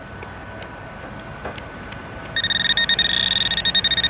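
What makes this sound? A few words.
metal detector pinpointer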